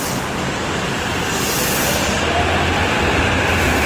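Tokyo Metro 8000 series subway train pulling away from the platform: a steady rumble that grows louder, with a faint rising motor whine from about halfway through as it gathers speed.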